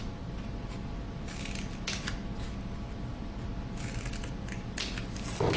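Scissors cutting through paper pattern pieces: a few quiet snips spread out, then a louder knock near the end.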